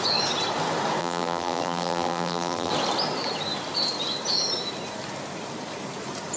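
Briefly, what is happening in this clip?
Steady rain falling.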